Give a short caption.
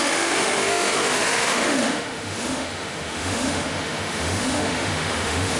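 383 cubic-inch small-block Chevrolet stroker V8 running on an engine dyno. It runs at a steady speed.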